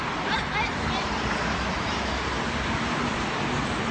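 Street traffic running steadily, with a constant low engine hum and a few faint voices of people nearby.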